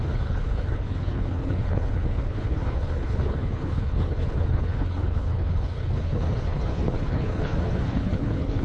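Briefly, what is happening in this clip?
Onboard sound of a vehicle's engine running, its revs rising and falling several times, under steady wind noise on the microphone.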